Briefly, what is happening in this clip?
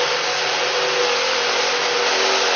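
Milwaukee M18 FUEL Sawzall 2821-20 cordless reciprocating saw running at full speed through a 4x6 wooden timber, a steady whine with the rasp of the blade in the wood.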